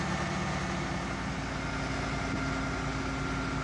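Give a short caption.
Mobile crane's diesel engine running steadily while it hoists a suspended steel cradle.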